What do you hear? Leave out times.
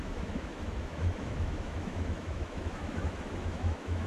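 Fast mountain creek rushing over rocks in a steady roar of whitewater, with gusts of wind rumbling on the microphone.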